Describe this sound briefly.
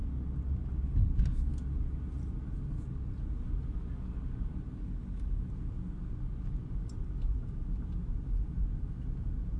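Car cabin road noise while driving: a steady low rumble of tyres and engine heard from inside the car.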